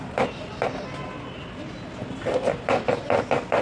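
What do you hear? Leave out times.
Play dough being rolled into a rope under a palm on paper over a table.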